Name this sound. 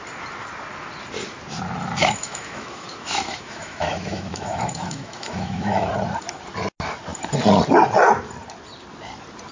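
dog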